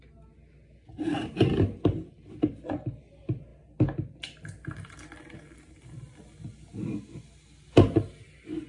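A can of carbonated G Fuel energy drink poured into a small metal cup: splashing and a few clinks, then a faint steady fizz of bubbles. About seven and a half seconds in comes one sharp knock as the can is set down on the counter.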